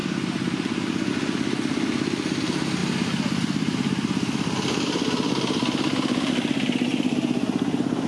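A small engine running steadily, a low hum with a fast, even pulse.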